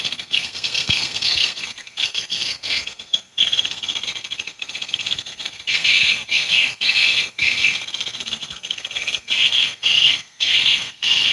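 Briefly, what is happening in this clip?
Edible-nest swiftlets twittering in dense, rapid chirps, the sound of a swiftlet house's call recording and the birds drawn to it.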